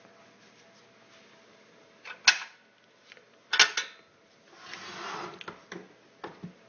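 Handling noise from a heavy stainless steel waffle maker being moved and tipped up on a stone countertop: two sharp knocks about two and a half and three and a half seconds in, then a brief scraping shuffle and a few light clicks.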